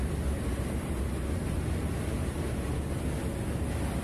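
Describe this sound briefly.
Steady rumble of a boat's engine with wind and water noise, and a faint steady hum running through it.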